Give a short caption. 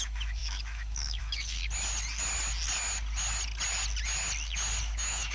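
Swiftlet colony roosting call (suara inap walet), the lure sound played to draw swiftlets into a nest house: dense high twittering of many swiftlets.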